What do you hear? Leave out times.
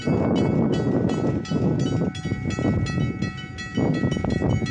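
Level crossing warning bell ringing in rapid, even strokes while the half barriers come down and stay down, the signal that a train is approaching, over a low rushing noise that swells and fades.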